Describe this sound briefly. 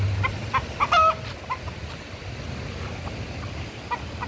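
Free-roaming roosters clucking.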